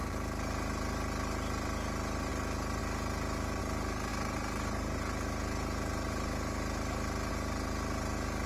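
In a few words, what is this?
excavator engine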